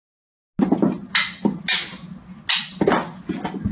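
Knee hockey being played: a quick, uneven string of sharp clacks and knocks from mini hockey sticks and the ball, starting abruptly about a second in.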